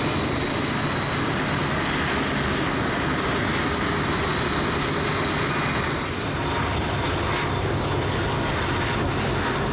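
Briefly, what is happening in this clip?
Small camera drone's propellers whirring steadily and loudly, with no break across the change of view.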